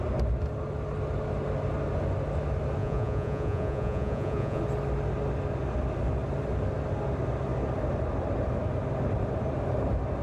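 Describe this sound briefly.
A car driving on the road: a steady rumble of engine and tyres, with a faint hum that comes and goes.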